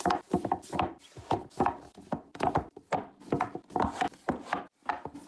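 Paperback books being set upright one after another on a shelf and pushed into a row: a quick run of knocks and taps, about four a second.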